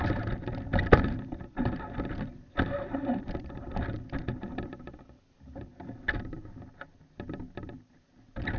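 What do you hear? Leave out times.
Onboard sound of a Traxxas Stampede RC truck driving through snow: motor and gear whine in repeated bursts of throttle, cutting out briefly between them, with knocks from the chassis.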